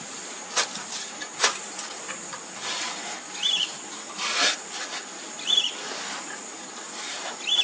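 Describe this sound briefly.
Steady high insect trill.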